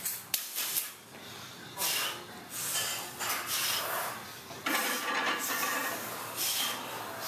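Weight-room noise: indistinct voices and shuffling, with a couple of sharp clicks about half a second in, while a lifter sets up under a loaded barbell in a squat rack. The noise gets louder about five seconds in.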